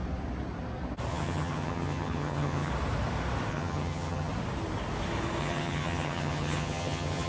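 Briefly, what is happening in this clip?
City street traffic.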